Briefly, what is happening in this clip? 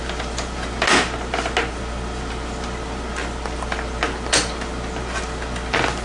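Plastic toilet-seat hinge parts clicking and knocking as they are handled and snapped into place: scattered sharp clicks.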